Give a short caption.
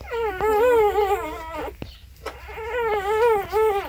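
Newborn puppies whimpering while nursing.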